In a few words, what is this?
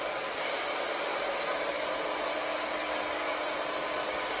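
blow dryer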